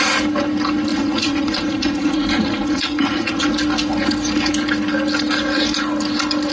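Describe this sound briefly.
Close-mouthed chewing and lip-smacking on sticky braised pork trotter: rapid wet clicks and smacks, with a few louder bites, over a steady hum.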